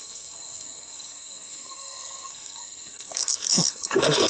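Insects chirring steadily with a thin high drone. Near the end comes about a second of loud rustling with a couple of knocks.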